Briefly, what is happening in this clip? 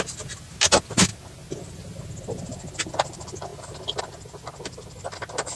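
A small screwdriver driving a fixing screw through model railway track into a wooden baseboard.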